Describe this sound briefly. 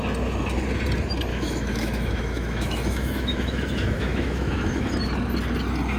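Heavy diesel earthmoving machine running steadily, a deep even engine drone with some faint metallic clatter over it.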